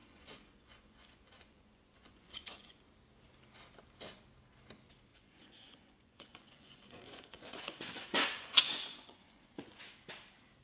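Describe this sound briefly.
Scattered clicks and knocks of handling tools and wood on a bench.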